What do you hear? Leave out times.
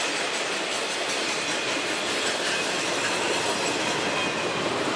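Freight train of tank cars rolling past, loud steel wheels rumbling on the rails, with a steady whining tone over the rumble.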